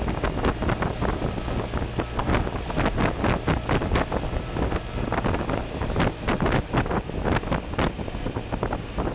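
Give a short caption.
Suzuki Burgman 650 scooter's parallel-twin engine and road noise on the move.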